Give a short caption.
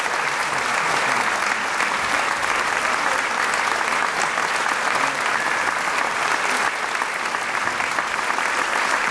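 Concert audience applauding steadily in a large hall after the final chord of an orchestral piece.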